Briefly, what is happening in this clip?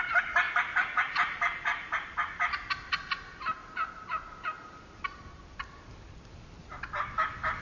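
Turkey calling.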